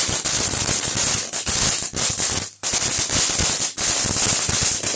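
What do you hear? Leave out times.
Ground-level fireworks going off in a rapid, continuous string of sharp cracking pops.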